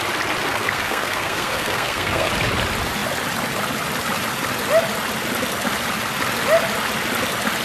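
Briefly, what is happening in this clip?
Water from a pondless waterfall splashing steadily over rocks and running down a rocky stream, with a few brief plinks standing out.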